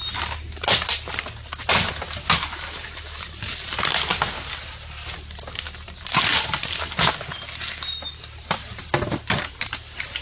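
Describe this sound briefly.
Dry bamboo-forest litter crunching and snapping underfoot and under hand: irregular sharp cracks of dry twigs and bamboo canes over a rustle of leaves.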